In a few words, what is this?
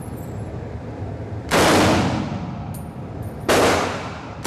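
rifle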